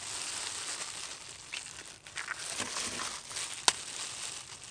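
Gloved hands squeezing and mixing flour-coated chicken wings in a steel bowl, the plastic gloves crinkling steadily, with a sharp click a little before four seconds in.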